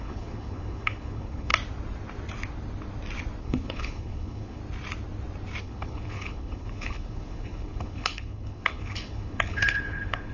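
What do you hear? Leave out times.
Metal scraper and knife chopping lipstick into clear slime on an acrylic board: scattered sharp clicks and crunches, irregular, over a steady low hum.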